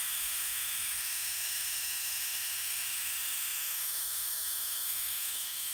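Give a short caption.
Compressed air hissing steadily through the venturi of an EASYBERG pneumatic oil extractor as it pulls vacuum to draw engine oil into the tank.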